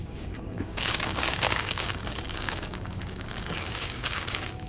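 Crinkling of a thin packaging wrapper as it is handled. It starts about a second in and eases off near the end.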